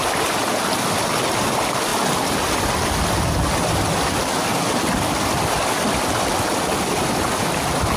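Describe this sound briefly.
Water pouring through a breach in a beaver dam, a steady rushing and splashing flow as the pond drains over the gap.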